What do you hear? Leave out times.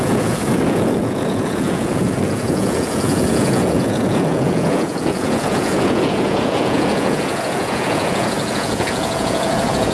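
Cummins NT-855 six-cylinder diesel of a 1982 Versatile 835 4WD tractor running steady and loud as the tractor is driven.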